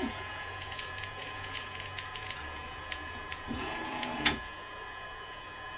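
Bambu Lab A1 Mini 3D printer doing its automatic bed leveling: a run of light, irregular ticks as the nozzle probes the build plate, with short stepper-motor whines as the toolhead moves, once at the start and again about three and a half seconds in.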